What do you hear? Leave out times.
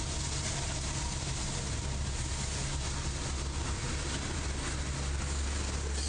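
A loaded freight train of ethanol tank cars rolling past close by, with steel wheels running and clicking over the rails and some wheel squeal.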